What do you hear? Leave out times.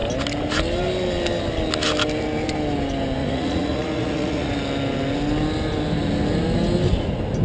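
Steady low rumble of a running crane engine.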